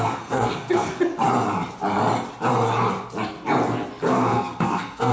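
Black puppy growling and barking at its own reflection in a mirror, in short repeated bursts about two or three a second.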